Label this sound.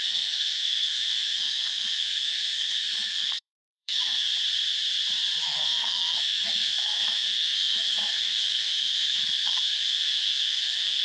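insects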